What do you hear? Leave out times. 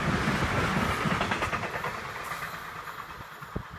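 Freight train passing close by on the rails, its wheels rumbling and clattering.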